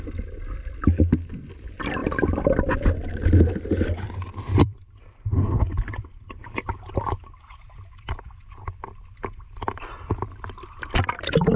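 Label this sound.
water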